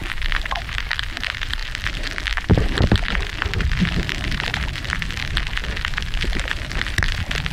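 Underwater clicking picked up by hydrophones in shallow sea water: a dense, continuous crackle of sharp clicks, with two louder low thumps about three seconds in and one sharp loud click a little after seven seconds. The recordists suspect the clicks come from shell-dwelling mollusks pumping as they filter-feed at favourable tides.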